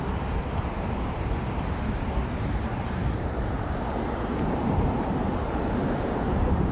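Steady low rumble and rushing noise of an ÖBB Cityjet (Siemens Desiro) electric regional train running, growing slightly louder in the second half.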